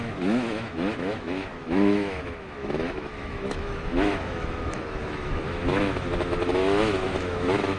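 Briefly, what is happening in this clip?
Two-stroke Kawasaki KX 250 motocross engine being ridden hard, its pitch rising and falling over and over as the throttle opens and closes, with the KDX 250 enduro bike ahead also running.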